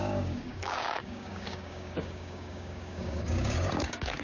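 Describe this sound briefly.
A car's engine runs low and steady while a tyre crushes a pile of dry elbow macaroni, giving several loud crunching, crackling bursts.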